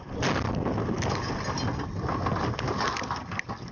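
A truck crashing, heard from inside its cab: a loud impact about half a second in, then about three seconds of crunching, rattling and scraping with sharp knocks as the cab is thrown about, dying down near the end.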